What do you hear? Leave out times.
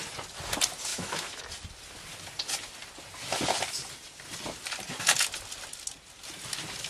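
Irregular crunching, scraping and rustling of brick rubble and plaster debris as a person steps about on it and lifts a burlap sack off the floor.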